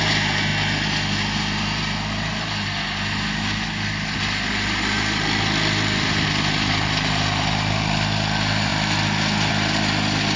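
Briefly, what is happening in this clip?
1987 John Deere 318 garden tractor's Onan twin-cylinder engine running steadily while the tractor is driven around.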